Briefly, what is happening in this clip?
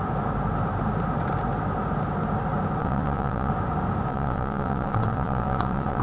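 Steady whirring hum and hiss of a computer fan.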